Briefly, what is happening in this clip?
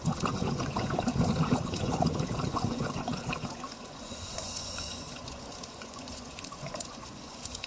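Scuba regulator breathing underwater.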